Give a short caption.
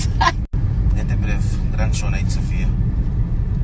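Steady low rumble of a car heard from inside the cabin.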